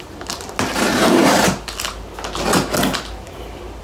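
A package being opened by hand: a sharp click about a second in, then a rough tearing and scraping of packaging, with a few more clicks and scrapes a little later.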